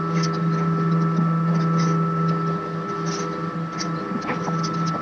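Steady electric hum of a chicken-egg incubator running, with light scratching and small clicks as an egg is handled and turned on the incubator's candling light.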